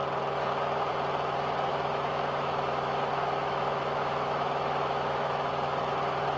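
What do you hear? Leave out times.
Single-engine propeller aircraft's engine and propeller droning in level cruise flight, a steady even hum that holds the same pitch throughout.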